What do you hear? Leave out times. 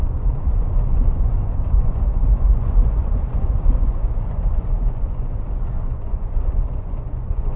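Steady driving noise heard from inside a moving car on a paved highway: a constant low rumble of tyres, engine and wind.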